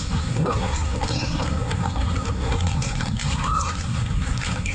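Puppy lapping water from a plastic bowl: a run of small wet clicks.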